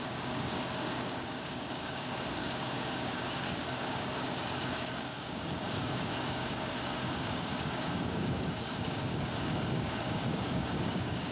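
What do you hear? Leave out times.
Tractor-driven Geeta groundnut thresher running steadily under load, its drum threshing peanut plants with a steady rushing noise of haulms and chaff, over the steady hum of the tractor engine that drives it.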